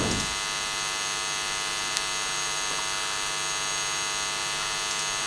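Steady, faint electrical hum with a thin high whine: the noise floor of the recording setup, with a couple of faint clicks in the middle.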